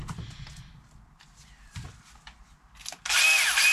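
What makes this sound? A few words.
drill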